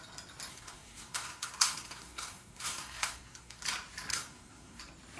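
Plastic buckles and mount of a chest phone-holder harness clicking and rattling as it is strapped on and adjusted: irregular sharp clicks, the loudest about one and a half seconds in.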